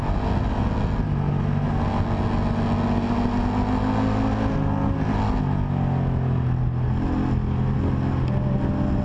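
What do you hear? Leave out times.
KTM 1190 RC8R's V-twin engine under hard track riding, its pitch climbing as it accelerates and dropping back again several times over. Wind rushes over the microphone.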